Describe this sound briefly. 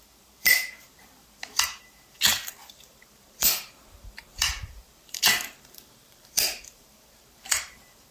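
Vintage Flamidor Parisien petrol lighter being lit and put out again and again.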